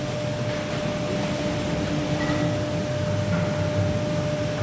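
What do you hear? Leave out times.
Steady rumble and hum of slaughterhouse processing-line machinery.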